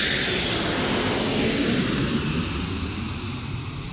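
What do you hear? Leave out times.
An airplane passing overhead.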